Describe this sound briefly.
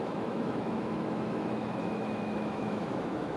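Scania CN94UA OmniCity articulated city bus heard from inside, running at speed with engine hum and road noise.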